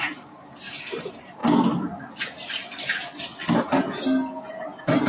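A person eating close to a phone microphone: wet mouth noises, with sudden loud smacks or slurps about two seconds apart.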